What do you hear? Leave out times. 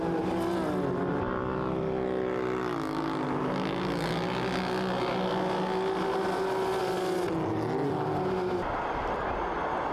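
Several side-by-side buggies racing on ice, their engines revving up and down in overlapping notes as they slide through the corners.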